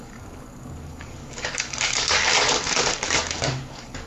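Crinkling of a trading-card pack wrapper as the pack is torn open and the cards are pulled out. The crinkling starts about one and a half seconds in and lasts about two seconds.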